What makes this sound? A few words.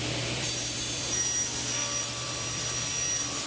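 table saw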